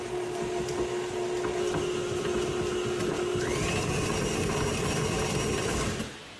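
Tilt-head stand mixer running steadily as it mixes cookie dough. About three and a half seconds in it is sped up, its whine rising to a higher pitch and holding there, and it is switched off near the end.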